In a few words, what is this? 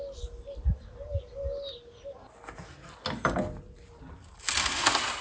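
baking tray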